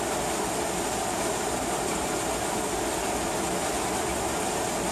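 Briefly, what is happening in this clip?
Steady heavy rain, an even, unbroken hiss.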